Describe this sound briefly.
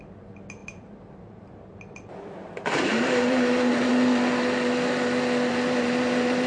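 Personal bullet-style blender blending a salad dressing of oil, apple cider vinegar, raw onion and garlic.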